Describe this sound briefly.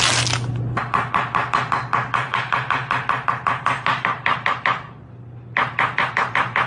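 Plastic snack bag being crinkled by hand.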